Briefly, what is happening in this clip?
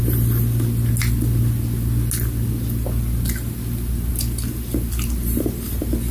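Close-up chewing and biting of fried food, with small wet mouth clicks scattered throughout.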